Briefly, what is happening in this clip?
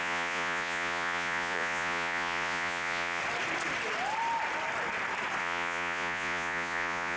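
Audience applauding steadily throughout, with a few voices calling out over the clapping.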